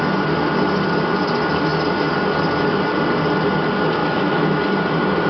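CNC lathe turning a metal bar under flood coolant: steady cutting and spindle noise with a thin, high, steady whine from the cut, over the splash of the coolant jet.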